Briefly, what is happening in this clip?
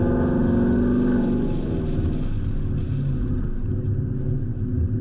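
Ford Mustang GT's V8 engine and exhaust under way.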